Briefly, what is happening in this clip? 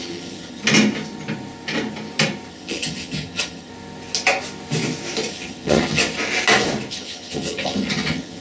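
Plastic fittings of a Geberit concealed toilet cistern clicking and knocking as they are handled through the wall access opening.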